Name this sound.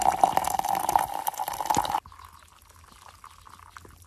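pouring water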